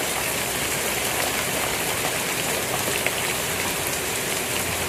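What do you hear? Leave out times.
Steady rain pattering outside a window, a soft even hiss.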